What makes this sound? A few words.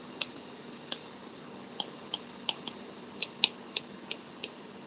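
stylus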